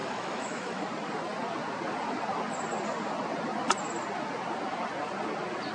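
Steady outdoor background noise, an even hiss-like hum with no clear source, with one sharp click about three and a half seconds in and a few faint short high chirps.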